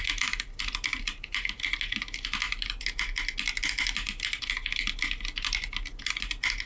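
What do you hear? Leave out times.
Fast continuous typing on a Plaid 40% mechanical keyboard with Novelkeys Cream linear switches lubed with Krytox 205g0 and DSA-profile keycaps.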